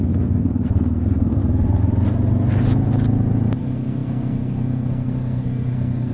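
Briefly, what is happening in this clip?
Motorcycle engine running under way.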